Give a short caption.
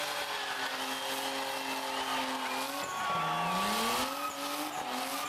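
Drift car's engine revving up and down again and again while its rear tyres squeal and smoke in a sustained drift.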